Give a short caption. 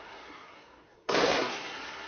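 A 49-shot consumer fireworks battery firing turning comets.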